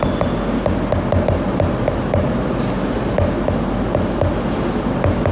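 Stylus tip tapping and ticking on a tablet's glass screen while handwriting, light irregular clicks at each new pen stroke, over a steady faint background hiss.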